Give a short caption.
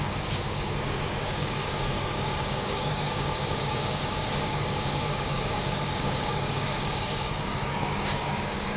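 Electric convection bakery oven running: a steady low hum from its fan motor over an even hiss.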